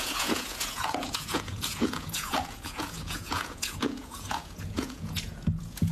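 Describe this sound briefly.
Crushed ice being chewed: a dense, irregular run of crisp crunches and crackles with no let-up.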